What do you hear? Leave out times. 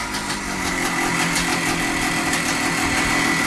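1975 Harley-Davidson SX250's two-stroke single-cylinder engine idling steadily.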